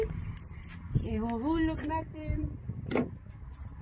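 A woman's voice making brief wordless sounds, with scattered light metallic clinks and clicks and one sharper click about three seconds in.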